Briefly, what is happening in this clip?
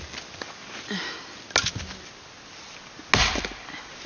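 Hatchet splitting firewood.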